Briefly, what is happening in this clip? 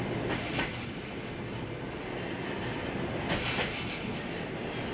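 Suburban passenger train running along the track, heard from inside its vestibule: a steady rumble of wheels on rails.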